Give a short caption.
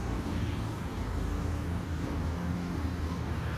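Steady low rumble of a motor vehicle engine running.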